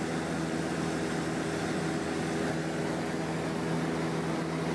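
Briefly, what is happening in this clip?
Cessna 172SP's four-cylinder Lycoming IO-360 engine and propeller droning steadily in flight, heard from inside the cabin.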